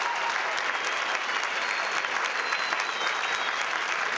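Large audience applauding steadily, a dense wash of clapping.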